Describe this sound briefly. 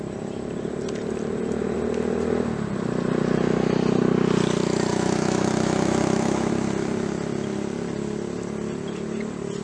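A motor vehicle's engine passing by.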